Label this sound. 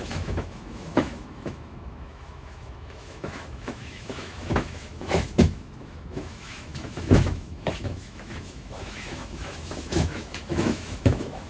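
grappling mats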